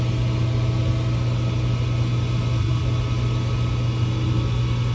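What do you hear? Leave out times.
A steady, low machine hum with several constant tones over it, unchanged throughout.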